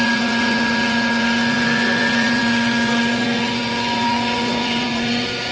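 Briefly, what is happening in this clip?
Vertical hydraulic baler's power unit running under load as the press works.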